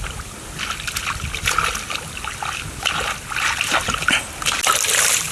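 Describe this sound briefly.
Hands splashing and sloshing in shallow muddy water, groping through the mud.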